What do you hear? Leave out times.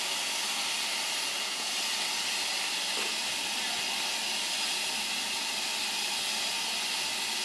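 Steady hiss of steam from a standing LMS steam locomotive.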